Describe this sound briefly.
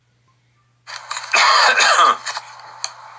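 A man coughs and clears his throat close to a phone microphone.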